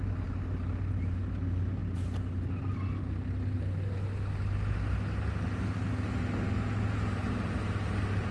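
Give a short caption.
Diesel engines of heavy construction machinery running steadily.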